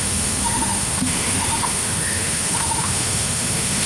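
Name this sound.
bird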